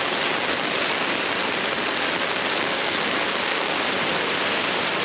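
Heavy rain falling on an umbrella held just over the microphone and onto the wet road around it, a loud steady hiss.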